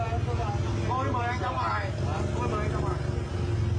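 A motor vehicle's engine running with a steady low hum. People's raised voices over it in the first few seconds.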